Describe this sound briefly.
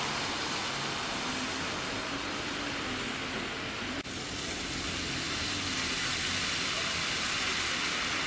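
Double-decker bus engines running as the buses move in and out of the stands, with tyre noise from the wet road.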